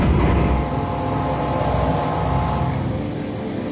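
A low rumbling noise that fades away within the first second, leaving a faint steady hum with a few held tones; the higher part drops out about three seconds in.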